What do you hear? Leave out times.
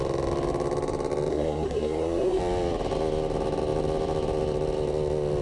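Off-road vehicle engine running close up under throttle, its pitch climbing and falling with throttle and gear changes.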